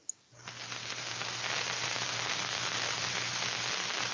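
Hiss and crackle of an old film soundtrack with a steady low hum, fading in about half a second in and then holding steady.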